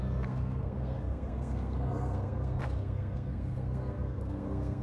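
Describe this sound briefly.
Steady low engine rumble with a constant deep hum that holds level throughout. Faint voices come and go behind it.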